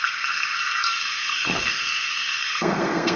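Benchtop mill-drill running with a steady high whine and hiss while drilling a pin hole through a knife's handle scales, with one sharp click about a second in.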